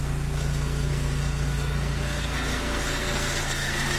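2002 Dodge Neon's four-cylinder engine idling steadily, a constant low hum.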